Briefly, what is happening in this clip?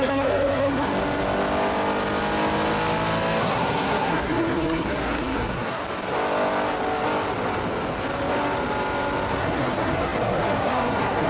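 Porsche 911 ST's air-cooled 2.5-litre flat-six racing engine running hard under race conditions. The engine note climbs and drops repeatedly through gear changes and lifts.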